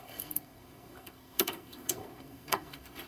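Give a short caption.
Small precision screwdriver working the screw of a DVR's green plug-in terminal block while a wire is seated in it: scattered light metal-and-plastic clicks and ticks.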